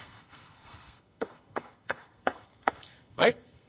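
Chalk on a blackboard: a faint scrape as a long line is drawn, then a quick series of short, sharp chalk strokes as the cell dividers are ticked in.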